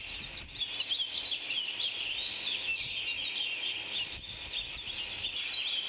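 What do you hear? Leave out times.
Many birds chirping and calling continuously in a dense, overlapping chorus, with a low rumble at times.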